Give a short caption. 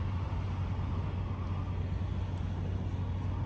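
Steady low rumble of a running motor vehicle, unchanging throughout.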